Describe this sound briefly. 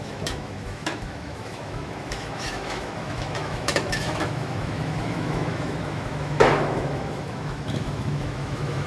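A metal spatula scraping and clinking against a wok as crab pieces are stir-fried over high heat, above a steady frying hiss. Scattered sharp clinks stand out.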